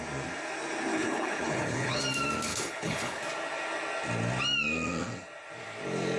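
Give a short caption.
Cats meowing through a television's speakers.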